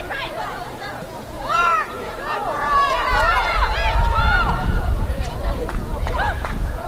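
Several high voices of soccer players shouting short calls across the pitch during play, a few overlapping, clustered about two seconds in and again in the middle.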